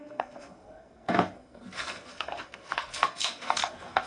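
Cardboard packaging insert and plastic wrap being handled by hand: a sharp knock about a second in, then a run of quick clicks and crinkles.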